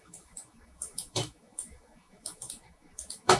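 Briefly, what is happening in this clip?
Irregular clicking of a computer mouse and keyboard at a desk.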